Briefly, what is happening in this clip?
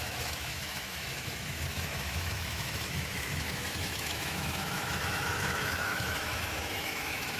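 HO-scale model train running along the track: the locomotive's small electric motor hums steadily and the wheels roll on the rails.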